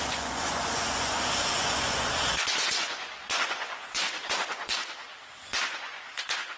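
A pack of small firecrackers going off while still in their package, a string of about a dozen sharp bangs at irregular gaps, some in quick runs, starting about two seconds in after a steady hiss.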